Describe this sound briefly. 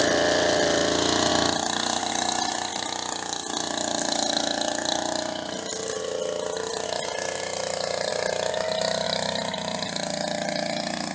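String trimmer running while it cuts grass, its motor pitch rising and falling steadily as the load changes.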